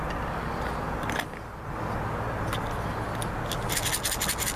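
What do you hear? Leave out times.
Small hard clicks and light clinks as a brass fitting and a round tin are handled and lifted out of a small wooden box.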